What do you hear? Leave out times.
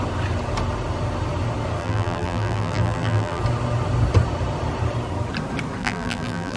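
Steady low hum from an induction cooktop as milk and cream heat in a saucepan.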